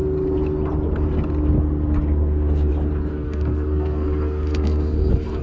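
Electric trolling motor running with a steady whine that drops a little in pitch about one and a half seconds in, over a low rumble, with scattered light ticks.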